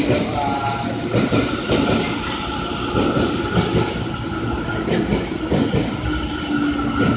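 Electric train at a station platform: a Tobu 50070-series train standing with its doors open, with a steady high whine and irregular rumbling and clatter. A public-address voice is heard briefly at the start.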